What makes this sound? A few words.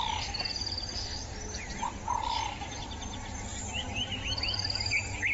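birds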